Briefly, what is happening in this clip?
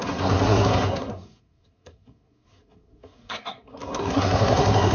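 Janome M7 sewing machine stitching a pieced quilt seam in stop-start runs: six bursts of steady stitching.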